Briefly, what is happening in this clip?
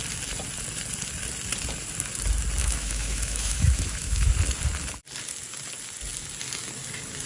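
Chicken sizzling as it grills over a fire, a steady hiss with scattered pops and crackles.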